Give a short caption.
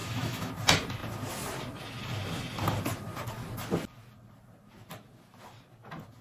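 Clothing rustle from a camouflage jacket being pulled on.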